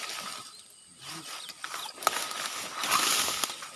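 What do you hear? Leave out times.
Dense grass, weeds and fern fronds rustling and crackling as they are pushed aside and handled close by, in irregular bursts with a few sharp snaps.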